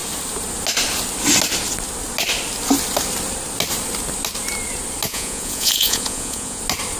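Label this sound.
machete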